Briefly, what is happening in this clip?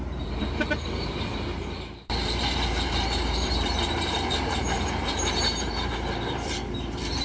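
Heavy diesel earthmoving machinery working, its engine running under steady high-pitched metallic squealing and clanking.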